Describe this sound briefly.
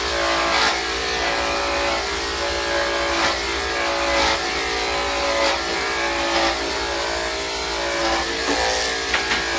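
Electric dog grooming clippers with a number 7 blade buzzing steadily as they shave through a Yorkshire terrier's matted coat. Small clicks and flutters in the buzz come as the blade passes through the hair.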